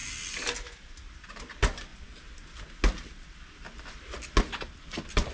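Specialized P.Trials street-trial bike hopping and landing. Its tyres hit the ground in a series of sharp thuds about a second apart, the loudest about two, three, four and a half and five and a half seconds in.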